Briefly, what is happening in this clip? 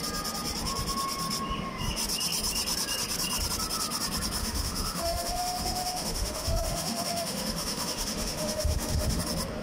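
Graphite pencil shading on a paper drawing sheet being rubbed and blended with a scrap of paper, in repeated back-and-forth rubbing strokes.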